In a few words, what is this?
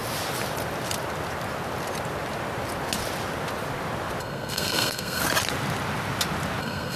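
cooking utensils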